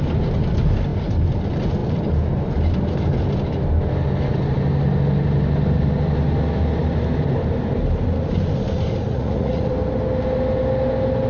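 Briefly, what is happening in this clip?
Mercedes-Benz O 550 Integro bus's diesel engine running steadily under way.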